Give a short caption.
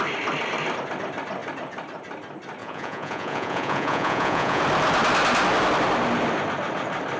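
Detroit Diesel 6-71 two-stroke diesel being cranked by its starter.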